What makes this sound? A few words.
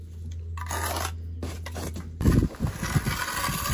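trowel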